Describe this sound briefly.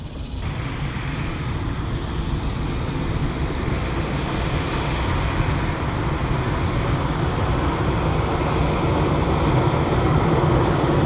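A steady engine rumble with a low hum, growing gradually louder.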